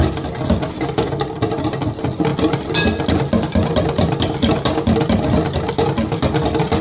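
Electric mixer running steadily, its beaters churning a thin chocolate sauce of milk, sugar and cocoa as vegetable oil is drizzled in to blend it.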